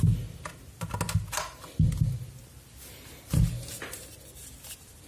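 Handling noises: a handful of plastic clicks and light knocks as a USB cable's plug is pushed into a power bank's port and a small plastic device is picked up off the table. The last knock comes a little after three seconds in.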